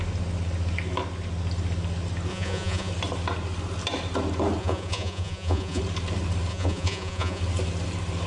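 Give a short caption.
Sliced shallots and whole spices sizzling in hot oil in a steel pot, stirred with a wooden spatula that scrapes and knocks against the pot.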